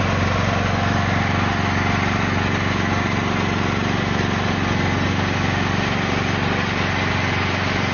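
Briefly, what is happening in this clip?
Champion 8750-watt dual-fuel open-frame inverter generator running steadily, warming up just after starting.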